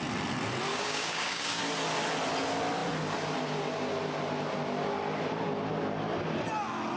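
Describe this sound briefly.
Drag race car engines idling with a steady low rumble.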